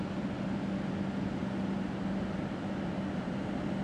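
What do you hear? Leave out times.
Rooftop enclosed belt conveyor running steadily: a constant hum under an even rushing machine noise that does not change.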